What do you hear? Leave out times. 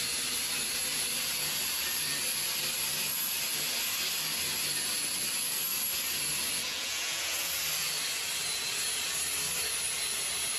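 Small handheld grinder with an orange sanding disc running against a steel truck frame rail, scrubbing dirt and old finish off the metal: a steady scraping noise with a faint whine under it.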